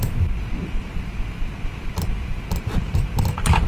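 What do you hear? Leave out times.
Typing on a computer keyboard: a fast, even run of keystrokes.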